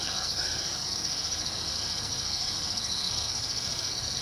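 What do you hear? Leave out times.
A steady, high-pitched chorus of insects trilling without a break.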